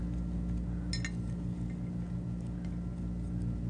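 A single light, ringing clink of tableware against a ceramic plate about a second in, as toppings are moved onto it, with a fainter tap near the end, over a steady low hum.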